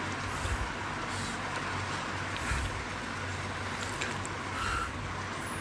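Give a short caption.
Steady background noise in a room, with a low hum and scattered faint clicks and rustles.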